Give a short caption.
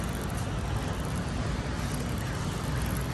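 Steady low rumble of a car running, engine and road noise with no distinct events.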